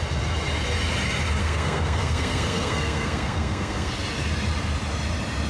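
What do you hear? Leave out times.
Freight train of container, tank and box wagons rolling past close by: a steady rumble of wheels on rail with thin, wavering high-pitched wheel squeal over it, growing slowly louder.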